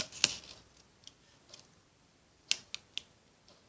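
Light hand-handling sounds of a paper sticker and a flexible fridge magnet being pressed together: a few short paper clicks and rustles, two near the start and three quick sharp ticks a little under three seconds in.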